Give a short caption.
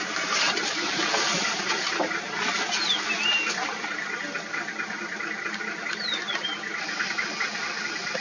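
Lions feeding on a buffalo carcass.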